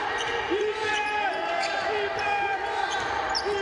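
Basketball game sound on a hardwood court: sneakers squeaking in short, scattered chirps and the ball bouncing, over steady arena background noise.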